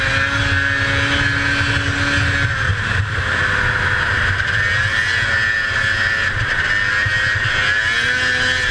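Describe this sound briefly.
1981 Arctic Cat El Tigre 6000 snowmobile's 500cc two-stroke engine running hard at racing speed.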